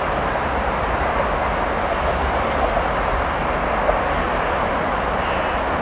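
Container freight train rolling slowly away over yard tracks: a steady, even rumble and rolling noise with no distinct clacks.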